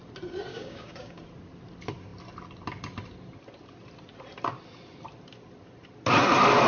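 Roasted pumpkin and liquid going into a plastic blender beaker, with scattered light knocks and clinks. Near the end, an immersion blender switches on suddenly and runs loudly with a steady hum, puréeing the soup.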